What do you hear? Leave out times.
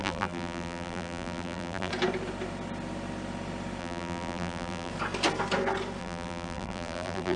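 Kubota mini excavator's diesel engine running steadily under work.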